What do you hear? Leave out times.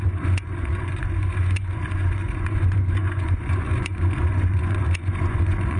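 Steady rumble of wind and road vibration picked up by a seat-post-mounted GoPro Hero 2 on a moving bicycle, with scattered small clicks and knocks from bumps in the road.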